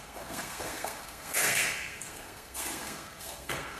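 Two grapplers scuffling and shifting their bodies on interlocking foam mats. The noise is faint and irregular, with one short, sharp burst about one and a half seconds in.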